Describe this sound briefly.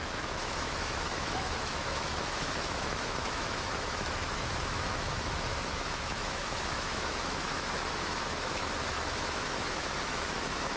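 Heavy rain pouring steadily onto a paved road, a dense even hiss with a steady low rumble underneath.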